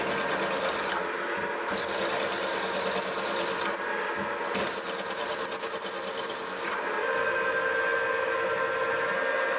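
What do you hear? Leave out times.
Mini vertical mill drilling holes in a block of aluminium: the motor and spindle run steadily as the bit cuts, the sound changing abruptly several times.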